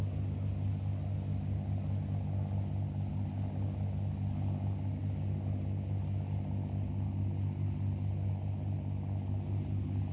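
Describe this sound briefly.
A boat's engine running steadily while under way, a deep, even drone heard from on board.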